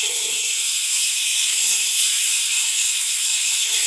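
Steady hiss that holds at an even level.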